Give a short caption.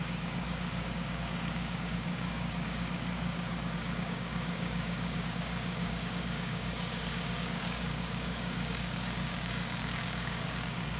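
Pressure washer engine running steadily, with the hiss of high-pressure water spraying under two rotary surface cleaners on concrete.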